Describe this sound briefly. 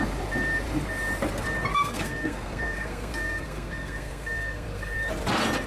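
Komatsu PC200LC excavator's diesel engine running as it tracks up onto a lowboy trailer.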